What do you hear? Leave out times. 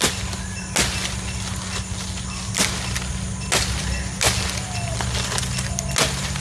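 A knife chopping leaflets off a green palm frond: about eight sharp cuts at uneven intervals.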